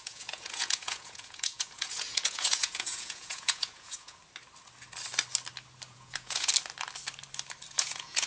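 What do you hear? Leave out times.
Origami paper rustling and crinkling in the hands as it is folded and creased, a string of quick, irregular crackles.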